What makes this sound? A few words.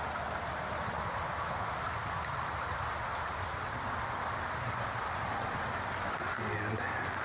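stream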